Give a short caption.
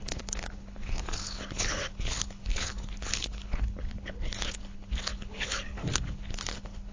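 A cat biting and chewing a piece of crunchy food held in its paws: a run of irregular crisp crunches.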